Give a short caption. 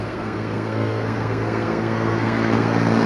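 A passing engine.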